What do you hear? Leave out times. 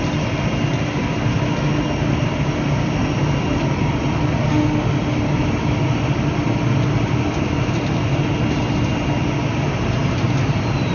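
ATC CNC wood router running, with a loud, steady machine drone.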